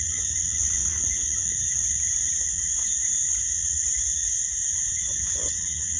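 Steady chorus of night insects: a continuous high-pitched trill with fainter steady tones lower down, over a low rumble.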